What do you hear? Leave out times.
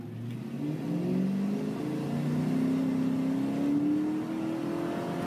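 1997 Ford Mustang GT's 4.6-litre two-valve V8 with Flowmaster Super 44 exhaust pulling hard, its note climbing in pitch and dropping back at each gear change.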